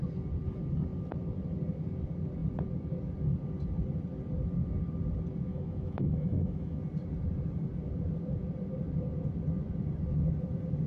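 Airbus A319 cabin noise while taxiing: a steady low rumble from the engines and the rolling airframe, with a faint steady hum over it. Four short sharp knocks come through it, the last about six seconds in.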